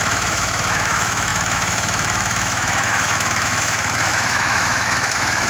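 Portable drum concrete mixer's small engine running steadily, with the drum turning as it empties wet concrete into a steel pan.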